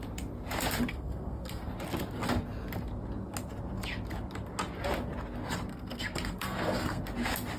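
Pages of a spiral-bound workbook being flipped by hand: an irregular run of short papery flicks and taps.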